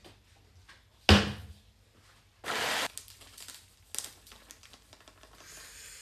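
Kitchen prep handling: one sharp knock about a second in, then a short rustle of a plastic bag, a few small clicks and a faint hiss as a metal measuring cup scoops dry pancake mix out of the bag.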